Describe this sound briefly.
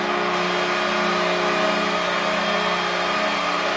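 Kahlenberg T-3 air horn sounding one long, steady blast as an ice hockey goal horn, signalling a goal.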